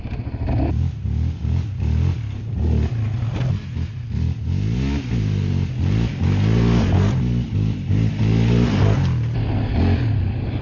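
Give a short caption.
2019 Yamaha Raptor 700R sport quad's single-cylinder four-stroke engine, fitted with an aftermarket Monster exhaust, revving up and down as it is ridden on dirt trails.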